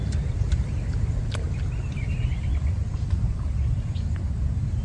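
Outdoor background: a steady low rumble with faint bird chirps, about a second in and two seconds in, and a few small clicks.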